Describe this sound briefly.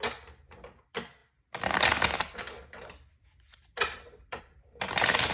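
A tarot deck being shuffled by hand: about six separate rustling bursts of sliding cards.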